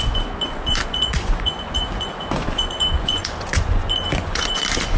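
Small bell on a trotting guide dog's collar jingling in short, irregular dings, with scattered light taps and crunches on a gravel path.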